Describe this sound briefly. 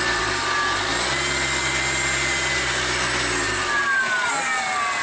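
A faulty turbocharger whistling on a car engine.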